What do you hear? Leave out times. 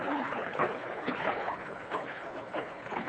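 Loud splashing and churning of rough water around a wrecked biplane floating in the sea.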